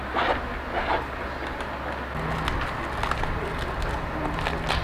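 Handling of a plastic power adapter and its cord as the plug is pushed in: scattered clicks and rustles, a few early and a cluster near the end, over a steady low hum.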